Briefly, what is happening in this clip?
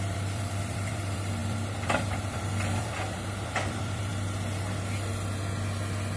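Crawler excavator's diesel engine running steadily as it works into brush, with a few sharp cracks scattered through.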